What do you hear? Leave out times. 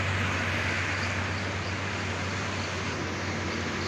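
Heavy diesel trucks passing one after another, engines running under load.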